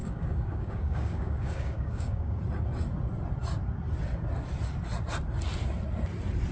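Paintbrush scrubbing paint onto a painting panel in faint, irregular scratchy strokes, over a steady low rumble.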